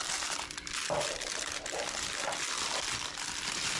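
A plastic seasoning packet crinkling as it is handled, with one sharp click about a second in.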